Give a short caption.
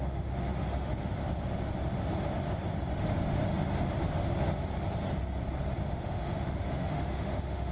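Piper J3C Cub's Continental flat-four engine and propeller running steadily in flight, heard from inside the cockpit.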